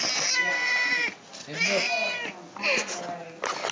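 Domestic cat meowing in protest at being petted: one long, steady call in the first second, then a shorter call about two seconds in and a brief one near three seconds. A sharp click just before the end.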